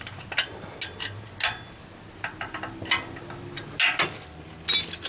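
Ratcheting box-end wrench clicking and clinking in short, irregular runs as it tightens a replacement bolt holding the loose exhaust pipe, with a quicker run of clicks near the end.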